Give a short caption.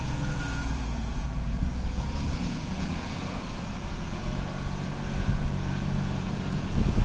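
Hitachi ZW220 wheel loader's diesel engine running under load as it works the coal pile.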